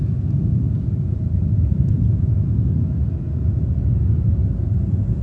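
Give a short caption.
A steady low rumble.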